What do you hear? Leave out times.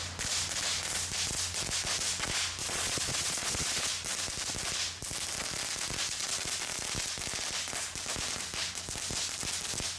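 Category 1 crackling-string firework (knetterlint) burning along its length, giving off a dense, continuous crackle of rapid small pops.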